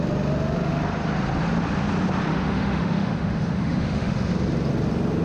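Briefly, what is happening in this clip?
Go-kart engine running hard, heard from on board the kart, its pitch rising and falling as the throttle opens and closes through the corners.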